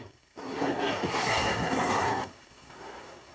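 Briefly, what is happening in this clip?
Heavy cast iron pots knocking down onto the masonry floor of a wood-fired oven and being slid across it with a long grating scrape.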